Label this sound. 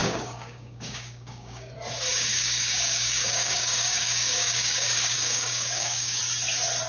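faucet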